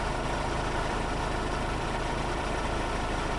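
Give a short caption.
A vehicle engine idling steadily, a constant low hum with no change in speed.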